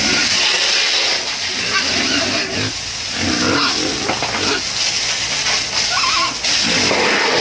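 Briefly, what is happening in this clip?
Pigs vocalizing while a hose sprays water over them and the concrete floor, the water hissing and splattering.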